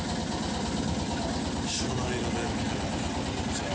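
Boat engine running steadily, a fast, even low throb. A brief hiss cuts in about two seconds in.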